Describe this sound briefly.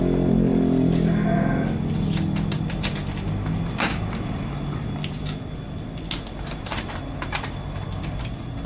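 Irregular light clicks and taps of a young Garut ram's hooves on stone paving.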